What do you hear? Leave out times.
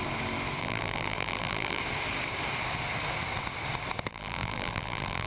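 Top Fuel dragster's supercharged nitromethane V8 heard from an onboard camera: a steady idle.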